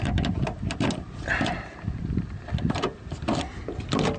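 Keys jingling and rattling on a key ring as they are handled, then a key going into a car's door lock with a sharp click about four seconds in.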